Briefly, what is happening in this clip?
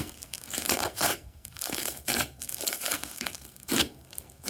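Hands stretching and squeezing a thick slime mixed with clay and makeup and studded with small beads, giving irregular crackles and pops.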